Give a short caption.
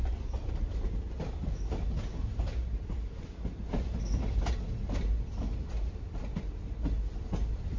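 Moving passenger train heard from an open coach doorway: a steady low rumble of the wheels and bogies, with irregular clickety-clack as the wheels run over rail joints and points.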